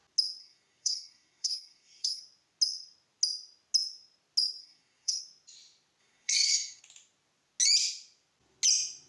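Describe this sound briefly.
Lovebird calling.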